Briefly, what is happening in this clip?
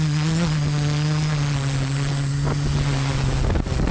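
Multirotor drone with LD Power MT4010 475 KV motors and 13-inch carbon propellers hovering.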